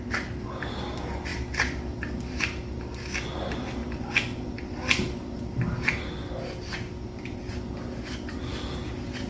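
Small carving knife shaving a wooden spoon handle: short, sharp scraping cuts at uneven intervals, roughly one a second, over a faint steady hum.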